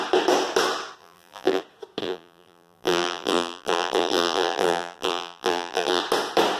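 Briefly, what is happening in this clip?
Tap shoes with metal taps dancing repeated single time steps (stomp, hop, spring, flap, step) on a wooden floor: crisp taps in quick rhythmic clusters, with two short breaks.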